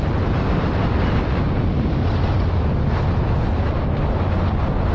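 Strong wind buffeting the microphone aboard a small sailboat in choppy water, a loud, steady rush with a heavy low rumble. The sound of water on the hull is mixed in.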